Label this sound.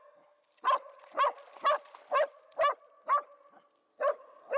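dog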